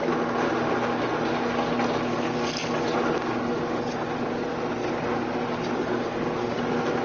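Drill press running with a 5/32-inch bit, drilling small center holes down through a wooden template into the stock beneath: a steady motor hum with the noise of the bit cutting, and a few light clicks.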